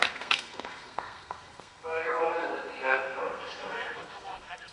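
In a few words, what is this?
applause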